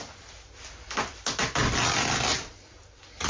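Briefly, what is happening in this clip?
Plush fabric of a large stuffed horse being torn and yanked apart by hand: a series of short ripping and rustling noises.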